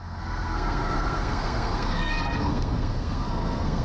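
Cabin noise of a single-engine high-wing light aircraft at low power on its landing rollout: a steady low engine and propeller drone with wind noise that fades in at the start. A brief high-pitched tone sounds about two seconds in.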